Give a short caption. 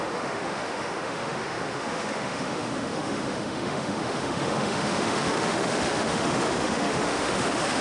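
Ocean surf, waves breaking and washing in: a continuous rush of water that rises and falls in four swells.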